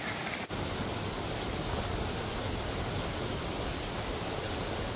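Steady rushing noise, strong in the low end, with a brief dropout less than a second in.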